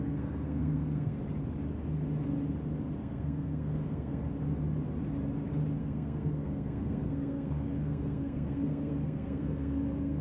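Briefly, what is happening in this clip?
Old combine harvester's engine running steadily: a constant low hum with a couple of unchanging pitches and a low rumble.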